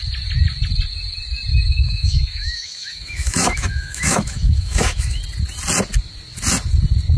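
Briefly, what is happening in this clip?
Outdoor ambience: insects keep up a steady high-pitched trill under a low rumble, with scattered sharp clicks and taps and now and then a faint bird chirp.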